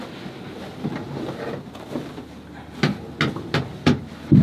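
Cloth bedding rustling as a quilt is folded and rolled into a bundle by hand, with a few sharp slaps of the fabric in the second half and a dull thump near the end.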